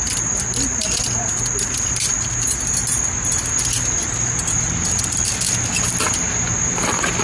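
Scattered small clicks and light rattles of scrap copper being handled, with a few sharper clicks near the end. Underneath runs a steady high-pitched whine and a low hum.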